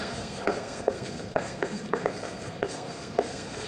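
Chalk writing on a blackboard: faint, short, sharp taps and scratches as the chalk strikes and drags across the board, about ten at irregular intervals.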